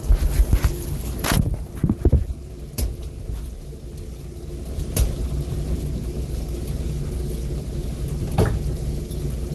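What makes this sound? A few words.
kitchen utensils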